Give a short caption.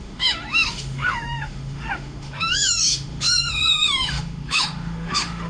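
Newborn puppy squealing in a quick series of about ten high, wavering cries.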